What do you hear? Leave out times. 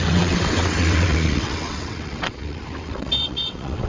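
Motorcycle riding along a rain-wet road: the engine running under a steady rush of wind and tyre noise, with gusts buffeting the microphone.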